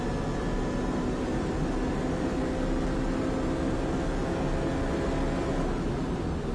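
Ferrari 458 Challenge's V8 accelerating hard at high speed, its engine note climbing slowly with speed over heavy wind and road noise. The note steps down right at the start and drops again about six seconds in.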